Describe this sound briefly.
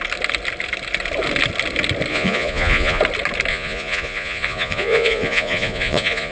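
Underwater sound as picked up by a submerged camera: a steady crackling hiss of water full of fine clicks.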